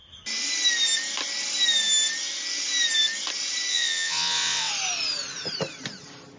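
Ryobi trim router running with a high whine that wavers as the bit cuts along a pine board, then switched off, its whine falling in pitch as the motor winds down.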